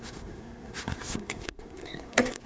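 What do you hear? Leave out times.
Irregular clicks, clinks and rustling from things handled at a shop counter during a purchase.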